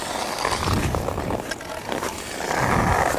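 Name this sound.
ice skates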